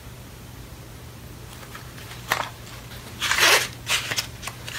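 Paper pages of a small softcover booklet being flipped: a quiet start, then several short paper rustles, the loudest a little past the middle.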